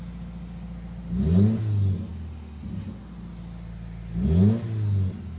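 2015 Subaru WRX's turbocharged flat-four idling, then revved twice about three seconds apart, each blip rising and dropping back to idle. The exhaust is a Turbo XS catted J-pipe, an STI mid-pipe with resonator and Nameless muffler deletes.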